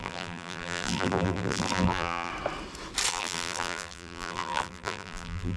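Rubbish being rummaged through in a dumpster: a run of knocks and clatters as items are shifted, with a few sharper hits about one, one and a half, three, four and a half and five and a half seconds in.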